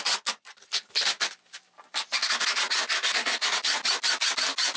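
Cordless impact driver driving screws into plywood: a few short bursts of rapid hammering, then a longer unbroken run from about two seconds in that stops just before the end.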